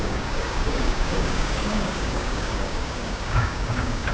dry garden, Daisen-in, Kyoto - facing ocean
... a single plum flower
blossoming beyond time
gardens sonority